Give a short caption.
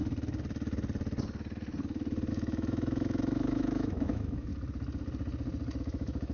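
Dirt bike engine running under constantly changing throttle, its pitch rising and falling.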